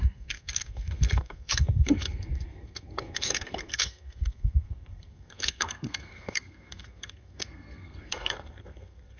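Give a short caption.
New 5/8-inch steel wire-rope winch cable being worked by hand around a John Deere 3325 winch drum, with irregular metallic clinks, rattles and scrapes as the stiff cable knocks against the steel.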